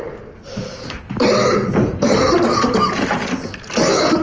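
A man coughing and gasping hoarsely for breath in several strained bouts, the sounds of a breathing attack that calls for his spray inhaler.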